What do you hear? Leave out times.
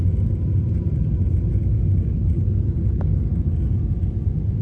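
Jet airliner cabin noise during the landing approach, with flaps extended: a loud, steady low rumble of the engines and the airflow past the fuselage, heard from a window seat over the wing.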